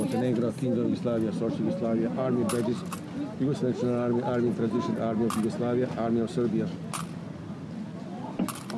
Kalemegdan, (Coin seller) Belgrade - Prodavac novcica, (Coin seller)
June 2011